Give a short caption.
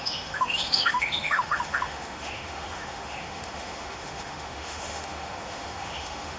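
White-rumped shama singing.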